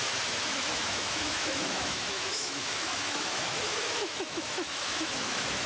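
A steady rushing noise like running water, with people's voices murmuring faintly beneath it and a few brief voice sounds about three-quarters of the way in.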